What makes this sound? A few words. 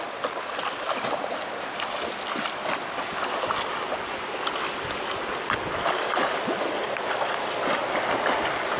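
swimming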